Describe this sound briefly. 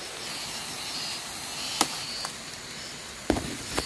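Young cassava stems snapping as the shoots are broken off by hand.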